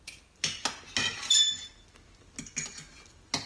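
Knife and fork clinking and scraping against a ceramic plate while cutting a cabbage roll: a run of sharp taps, one ringing briefly about a second in, then a few more near the end.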